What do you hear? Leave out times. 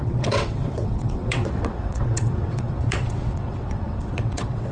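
Scattered small clicks and taps as an iPhone 6's display flex cable connectors are pressed onto its logic board.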